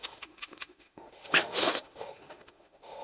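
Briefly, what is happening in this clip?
Noodles being slurped and chewed: a few loud, hissing slurps spread through, with wet chewing and lip-smacking clicks in between.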